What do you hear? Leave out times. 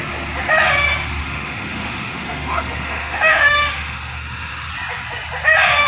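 Domestic fowl calling.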